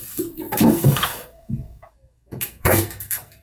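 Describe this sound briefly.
Manual staple gun firing staples through linen canvas into a wooden stretcher frame.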